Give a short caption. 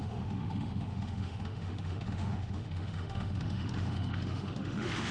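A car engine running loud and steady, revving up and down.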